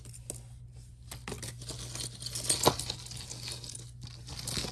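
Crinkling and rustling of packaging being handled, with a few sharp clicks among it.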